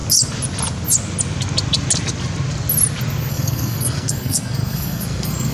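Newborn long-tailed macaque squeaking: quick, very high-pitched squeaks in the first couple of seconds, then longer squeals that rise and fall in the second half. A steady low rumble runs underneath.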